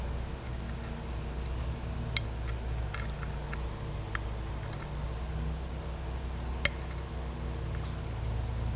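A few sharp clicks and knocks as a metal tail light housing and its new bulb socket are handled, the sharpest about six and a half seconds in, over a steady low background hum.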